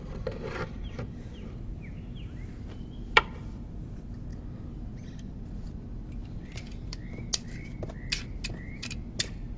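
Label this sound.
clock mechanism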